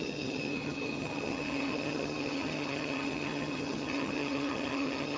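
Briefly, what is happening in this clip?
Tractor running in the field pulling a grain cart, its engine and drivetrain giving a steady whine that dips and shifts in pitch now and then.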